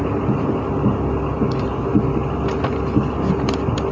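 Steady low background hum with a faint held tone, and a few faint clicks.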